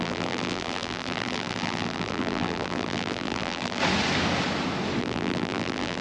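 Strong wind buffeting the microphone over the steady rush and splash of choppy sea along a boat's hull under way in about 22 knots of wind.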